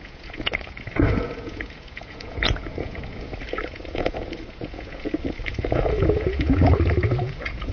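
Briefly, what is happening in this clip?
Muffled underwater water noise heard through a diving camera's housing while swimming.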